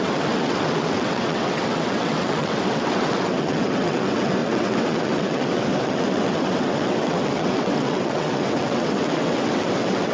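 Steady rush of river water pouring over a weir, an even hiss with no breaks; the highest part of the hiss drops away a little about three and a half seconds in.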